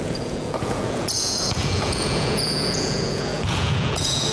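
A basketball bouncing on a hardwood gym floor, with high shoe squeaks in the middle and again near the end.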